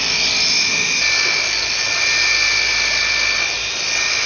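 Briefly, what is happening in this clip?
Hand-held rotary sander with a spinning disc pad running at a steady high-pitched whine over hiss.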